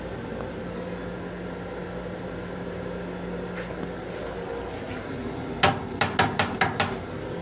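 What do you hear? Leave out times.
Steady hum inside an M7 railcar's restroom.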